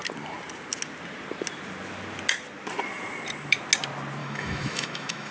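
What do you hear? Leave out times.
Metal clinks and clatter of small steel parts and tools being handled while the nut, washer and old leather buckets come off a piston pump shaft.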